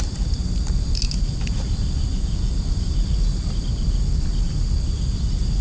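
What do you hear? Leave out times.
Outdoor ambience: insects keep up a steady high drone over a low rumble.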